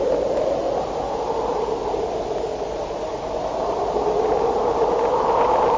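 Raw, lo-fi black metal rehearsal recording: heavily distorted guitar and band merged into a dense, muffled wall of noise whose pitch drifts slowly.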